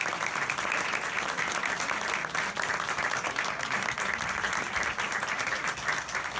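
Audience applauding: steady, dense clapping from many hands, easing off slightly near the end.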